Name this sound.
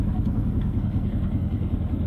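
pickup truck engine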